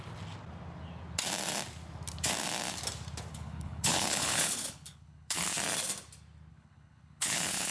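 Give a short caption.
Homemade compressed-air BB machine gun, a soda-bottle hopper feeding 6 mm airsoft pellets into a brake-line barrel with an air-compressor blowgun as trigger, firing in short bursts.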